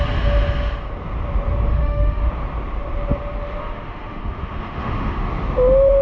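Twin Suzuki outboard motors running with a steady low rumble, water churning around the hull. Near the end a person's voice gives a short rising-and-falling call.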